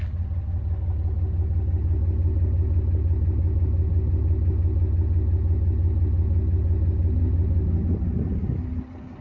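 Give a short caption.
A 6.7-litre Cummins inline-six turbo diesel in a 2015 Ram 2500, idling.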